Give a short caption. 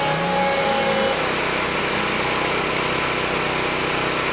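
A car engine running under a steady rushing noise.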